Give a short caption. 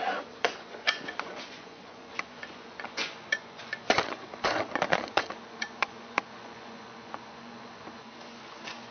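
Metal clanks, knocks and rattles of tools and a battery cell being handled and set into a steel bench vise. The knocks come in a few bunches, with a faint steady hum under them.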